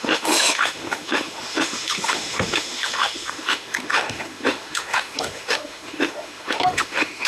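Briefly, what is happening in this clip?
Two men eating banquet noodles with chopsticks from metal bowls.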